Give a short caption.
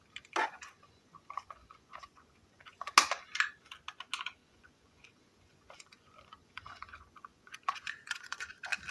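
Small plastic toy train parts clicking and rattling as they are handled and pulled apart: scattered sharp clicks.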